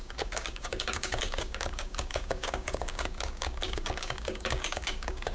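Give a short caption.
Continuous typing on a stock, unmodified HHKB Pro 2 keyboard with Topre 45 g electrocapacitive switches and blank PBT keycaps, on a desk mat: a dense, steady run of key strokes broken by a few brief pauses.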